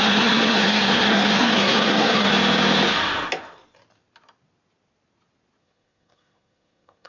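Metal lathe running, its spindle turning a four-jaw chuck with a steady hum, then switched off and winding down to a stop about three seconds in. A few faint clicks follow.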